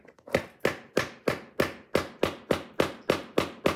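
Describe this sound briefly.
A ceramic knife blade hacking repeatedly into hard wood.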